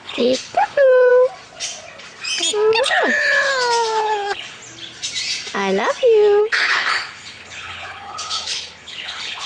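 Male red-sided eclectus parrot giving a series of squawks and vocal calls that bend in pitch. The longest, about two and a half seconds in, falls slowly.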